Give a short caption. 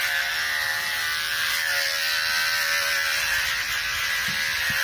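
Handheld electric shaver buzzing steadily as it cuts hair, with a rasp that rises and falls as it moves over the scalp and beard.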